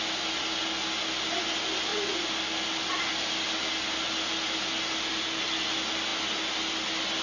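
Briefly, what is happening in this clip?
Countertop blender running steadily at high speed, puréeing cooked red chiles into a smooth salsa on its third pass to get rid of chunks.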